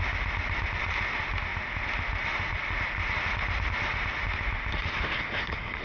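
Wind buffeting the microphone of a camera moving along an asphalt road: a dense, uneven low rumble over a steady hiss, with a few sharp clicks about five and a half seconds in.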